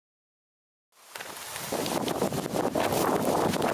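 Silent for about the first second, then outdoor sound fades in: wind on the microphone, with many small crackles and clicks.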